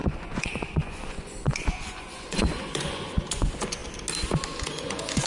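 A string of irregular knocks and taps, about fifteen in under six seconds, some sharp and some dull.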